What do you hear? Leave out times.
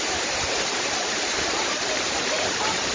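Waterfall falling from a high limestone cliff and splashing down over boulders in small cascades: a steady, even rush of water.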